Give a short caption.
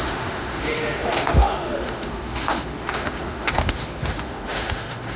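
Handling noise from a phone camera carried by someone walking: scattered low thumps and light clicks.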